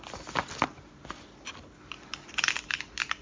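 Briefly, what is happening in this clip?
Paperboard sandwich boxes and paper food packaging being handled and torn open: irregular crinkling, tearing and small clicks in short bursts.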